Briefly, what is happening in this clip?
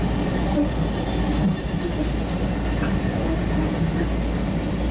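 Steady rumble and rail noise inside a moving Long Island Rail Road passenger car, with the wheels clicking over the rails, while another train runs on the next track.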